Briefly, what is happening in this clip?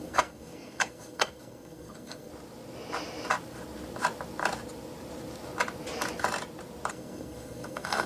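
Razor knife cutting through thick felt, with irregular sharp clicks and short scraping crunches as the blade is worked along the cut.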